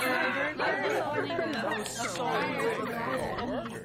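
Several people's voices chattering and laughing over one another, a jumble of overlapping talk.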